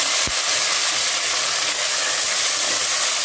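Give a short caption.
Chopped tomatoes and onions sizzling steadily in hot oil in an aluminium pressure-cooker pot while a spoon stirs them.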